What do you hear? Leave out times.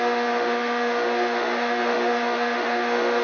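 RC plane's electric motor and propeller whining at a steady throttle in flight, heard up close from the onboard camera, with a steady even pitch throughout.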